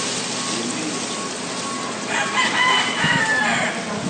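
A rooster crowing once, a single drawn-out call that starts a little past halfway through and lasts under two seconds.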